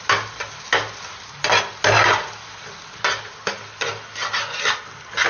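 A spatula scraping and stirring thick semolina halwa in a metal kadai, in about ten quick, uneven strokes, as ground almonds and fennel seeds are mixed in near the end of cooking.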